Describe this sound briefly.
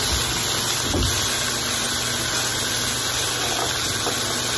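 Chicken leg quarters searing skin-side down in hot bacon grease in a skillet.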